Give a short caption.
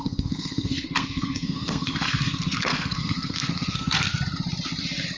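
Outdoor ambience of someone walking on dry ground and grass: irregular footstep crunches and crackles over a steady low hum.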